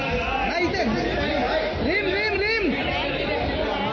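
Paparazzi photographers calling out over one another in raised voices, a busy chatter of several people.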